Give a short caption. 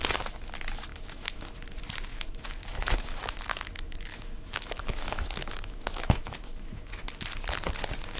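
Plastic sleeve pages in a ring binder crinkling and rustling as they are turned and handled by hand, with irregular crackles throughout.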